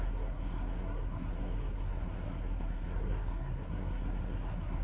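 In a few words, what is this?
motorcycle engine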